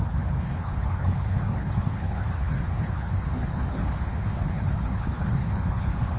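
Insect chirping steadily in the grass, short high chirps about three a second, over a low steady rumble of wind on the microphone.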